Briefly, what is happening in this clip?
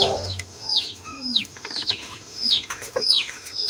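Chicks peeping.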